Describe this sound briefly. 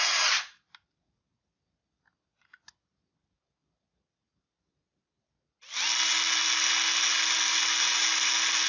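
Worx WX240 4 V mini cordless electric screwdriver running, working small screws.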